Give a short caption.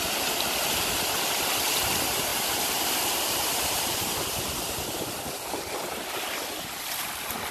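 Ocean surf breaking and washing through the shallows in a steady rush.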